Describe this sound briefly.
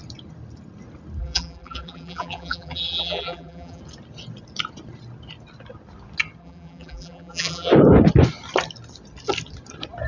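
People chewing mutton curry and fried rice.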